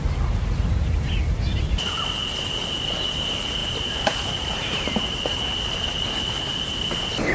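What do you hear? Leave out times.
Laid-in nature ambience that changes abruptly several times, with scattered small bird chirps throughout.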